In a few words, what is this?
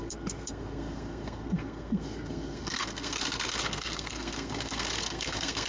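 snack package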